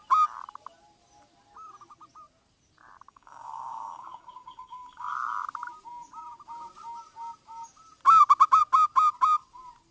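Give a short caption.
Zebra dove singing: several loud phrases of rapid, staccato cooing notes, with softer, lower coos between them.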